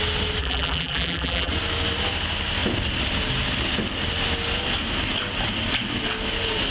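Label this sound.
material handler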